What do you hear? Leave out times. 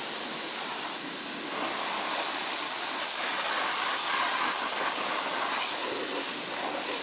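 Pressure washer jet spraying steadily: a loud, unbroken hiss of high-pressure water blasting a car wheel and hubcap.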